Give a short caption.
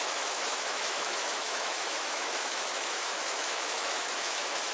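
Mild, steady rain falling on a roof and the ground: an even hiss dense with small drop ticks, unchanging throughout.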